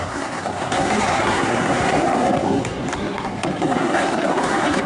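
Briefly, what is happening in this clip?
Skateboard sounds across several short street clips: urethane wheels rolling on concrete and asphalt, with sharp clacks from tail pops, landings and the board hitting the ground. The sound changes abruptly several times as one clip cuts to the next.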